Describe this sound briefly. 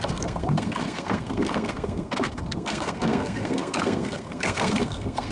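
Irregular knocks and splashes as a catfish is hauled by hand out of the water on a trotline line beside a small boat, with wind on the microphone.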